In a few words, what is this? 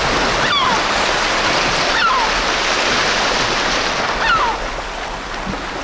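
animal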